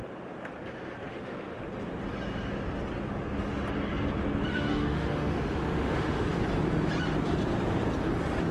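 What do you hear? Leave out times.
PKP ET22 electric freight locomotive passing with a long train of open coal wagons, a steady low hum under a swelling rumble of wheels on rails.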